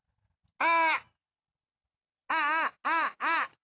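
A man giving a loud, crow-like cawing call, once about a second in and then three times in quick succession near the end: an unusual call used to drive hens into their coop.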